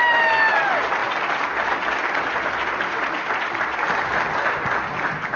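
Audience applause at the end of a speech, steady at first and fading out near the end.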